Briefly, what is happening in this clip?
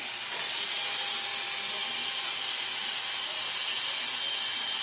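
Corded electric hair clippers running steadily while cutting short hair on the side and back of the head.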